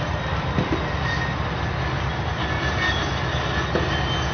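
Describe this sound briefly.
Loaded coal cars of a freight train rolling slowly past: a steady low rumble of wheels on rail, with thin high wheel squeals coming and going.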